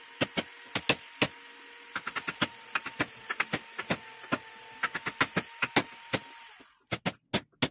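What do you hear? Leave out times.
A chisel being struck repeatedly as it cuts into a hardwood board.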